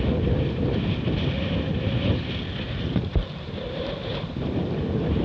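Wind buffeting the microphone over water rushing and splashing along a Laser Radial dinghy's hull, with two sharp knocks in quick succession about three seconds in.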